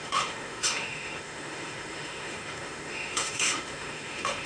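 A metal spoon stirring thick tomato and pepper sauce in a stainless steel pot, clinking sharply against the pot several times.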